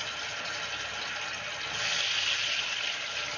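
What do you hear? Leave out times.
Batter-coated potato sticks deep-frying in hot oil.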